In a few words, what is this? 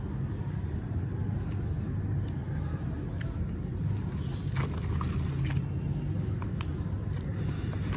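slime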